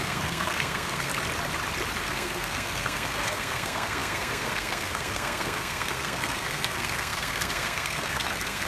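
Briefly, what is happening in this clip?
Shallow creek running over rocks and stones, a steady wash of flowing water.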